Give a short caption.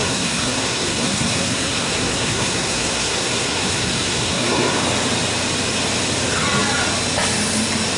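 Hurco VMX30U five-axis CNC machining center running a program, a steady hiss of spindle and axis drives as the trunnion table tilts and rotates the workpiece.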